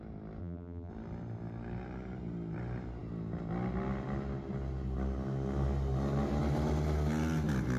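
Kayo K6 250 four-stroke dirt bike engine accelerating hard, its pitch climbing and dropping several times as it shifts up through the gears, getting louder toward a peak about seven seconds in, with one more quick rev near the end.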